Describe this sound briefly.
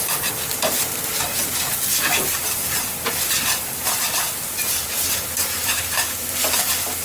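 Bread crusts frying in a nonstick frying pan, sizzling, with many quick clatters and scrapes as a spatula stirs and tosses them against the pan.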